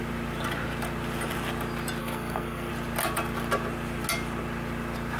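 A handful of light metallic clicks about halfway through as a new brake pad with its shim is worked into a rear brake caliper bracket by hand, over a faint steady hum.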